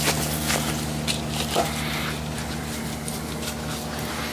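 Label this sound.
handling noise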